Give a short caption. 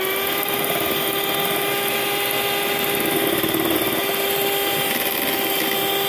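Electric mixer running at speed, its beaters whipping egg yolks into beaten egg whites for a sponge batter.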